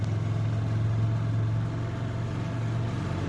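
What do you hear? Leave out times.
Motorcycle engine of a tricycle running at a steady cruise, heard from inside the sidecar as a constant low hum with road and wind noise.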